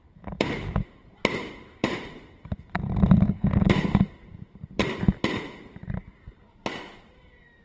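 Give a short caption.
Aerial firework shells bursting: about twenty sharp bangs at irregular intervals, some in quick clusters of two or three, each trailing off in a short echo, with a few quiet gaps between volleys.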